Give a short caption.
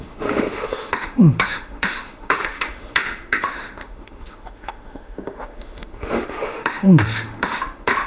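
Forks and spoons clinking and scraping on ceramic plates while two people eat instant noodles, with chewing in between.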